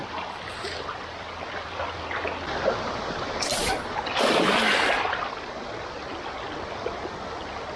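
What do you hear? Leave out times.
Shallow river current running steadily over a gravel bed.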